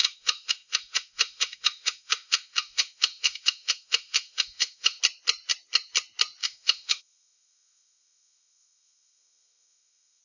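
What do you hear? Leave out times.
Rufous woodpecker hammering at a papery ant nest.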